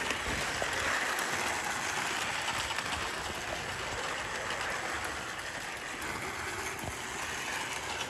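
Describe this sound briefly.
Model 4-4-2 Atlantic steam locomotive running around a circle of track: a steady whir from its electric motor and wheels rolling on the rails.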